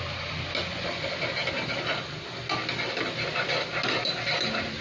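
A few light clicks and clinks of metal against a stainless steel tray, about five in all, over a steady hiss.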